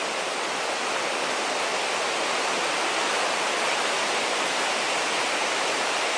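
Mountain river rushing over rocks: a steady, even rush of white water.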